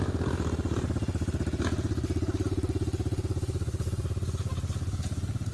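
Single-cylinder 250cc enduro motorcycle engine idling steadily close by, with a fast, even pulsing beat.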